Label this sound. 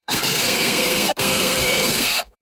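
power tool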